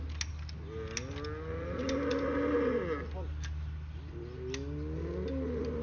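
A heifer in labour moos twice in long calls, about two seconds each, as her calf is drawn out with a calf puller. A few sharp clicks come from the puller's ratchet mechanism.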